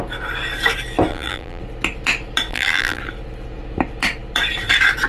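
Metal spoon stirring and beating a thick egg-and-flour batter in a ceramic bowl: sharp clinks of the spoon against the bowl at irregular intervals, mixed with scraping strokes through the batter.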